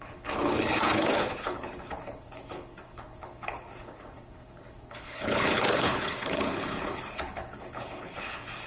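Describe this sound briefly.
Crackling, rubbing noises of daisies and a small glass vase being handled close up.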